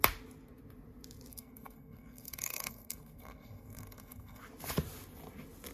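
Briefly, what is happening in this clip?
Topps Rip trading card being torn open by hand along its perforation, in short, quiet pulls.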